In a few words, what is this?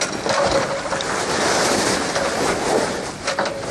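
water lapping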